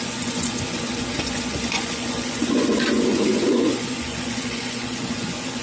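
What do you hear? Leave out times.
Chopped onions frying in hot oil in a kadai: a steady sizzle.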